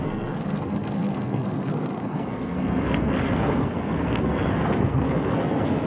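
Sea water churning and bubbling as a person plunges beneath the surface, heard as a steady rushing noise.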